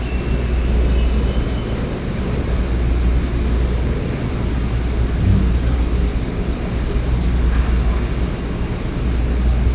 Unknown birdsong, Binaural recordings, Sony PCM D50 + Soundman OKM II
Beitou District, Taipei City, Taiwan